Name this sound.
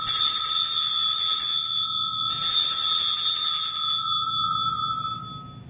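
bell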